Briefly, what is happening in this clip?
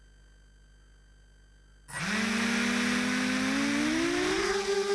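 Racing quadcopter's brushless motors and propellers, heard from the onboard camera.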